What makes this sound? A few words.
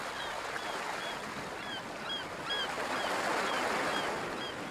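ocean waves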